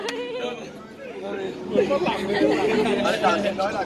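Several people's voices chattering over one another in Thai, dipping briefly about a second in.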